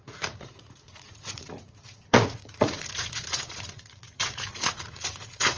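Cardboard hobby box being opened and a foil trading-card pack crinkling and tearing open. It comes as a series of short rustles, with a sharp rip about two seconds in.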